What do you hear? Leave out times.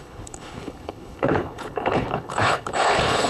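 Ryobi cordless drill spinning an 11 mm socket to back a metal nut off the plastic stud that holds a factory door tweeter.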